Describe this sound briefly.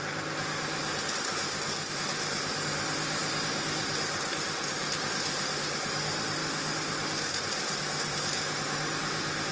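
Stick welding on a Case 580M backhoe's front steering spindle: the steady hiss and crackle of the arc.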